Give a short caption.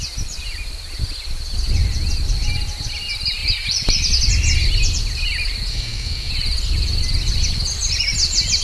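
Outdoor country ambience: birds chirping in short bursts over a steady high trill, with a low rumble underneath.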